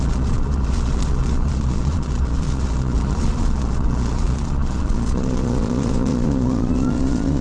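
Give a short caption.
Emergency vehicle siren heard from inside the response car. It opens with a fast yelp.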